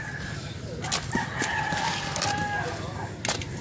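A rooster crowing, one held call from about a second in to about two and a half seconds. Several sharp taps and knocks come from fish being handled on the boat's deck.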